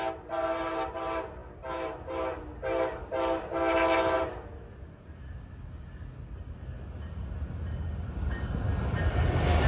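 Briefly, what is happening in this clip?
Siemens Charger locomotive of an NCTD Coaster train sounding its multi-chime air horn in a hornshow.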